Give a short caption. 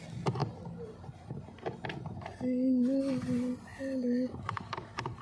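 Scattered small plastic clicks and taps of hands fitting a blower motor resistor module up under the dashboard.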